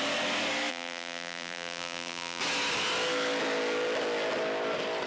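A car engine held at high revs through a power skid, its rear tyres spinning in place on the drag strip. The engine note climbs about three seconds in and holds high, wavering slightly.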